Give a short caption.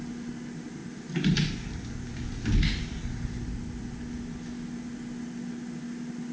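A few dull knocks over a steady indoor hum.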